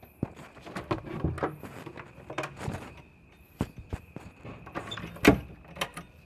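A run of irregular clicks and knocks, the sharpest about two thirds of the way through, over a faint steady high-pitched tone.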